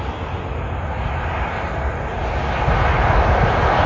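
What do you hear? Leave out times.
Heavy articulated lorry with a box semi-trailer driving along a motorway, a steady roar of engine and tyre noise that slowly swells as it approaches.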